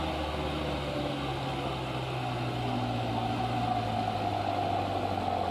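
Engine of a loaded light truck running steadily as it climbs a muddy slope, growing a little louder about four seconds in as it draws near.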